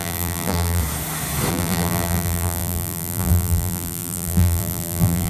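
Pancake batter sizzling in a steady hiss as it is poured onto a hot nonstick griddle pan, with a few soft low knocks.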